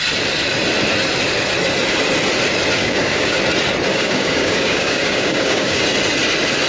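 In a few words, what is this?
train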